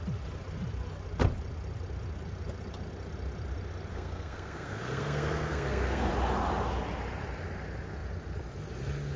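Steady low outdoor rumble with a motor vehicle passing by, swelling and then fading between about four and a half and seven and a half seconds in, its engine note rising and falling. A single sharp click about a second in.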